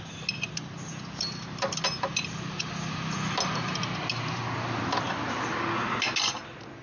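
Metal clinks and taps of a spanner against engine bolts and timing-belt parts: a scattered run of sharp clinks, the loudest pair near the end, over a steady low hum.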